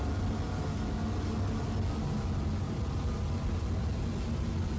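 Twin Suzuki 350 hp V6 outboard engines driving the powerboat at speed: a loud, steady engine drone under the constant rush of water and wind on the hull, heard from inside the wheelhouse.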